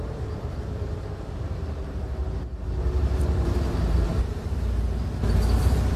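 Low rumbling vehicle noise: a train running along an elevated track, with a faint whine that slowly falls in pitch. About two and a half seconds in it gives way to street traffic rumble, which grows louder about five and a half seconds in.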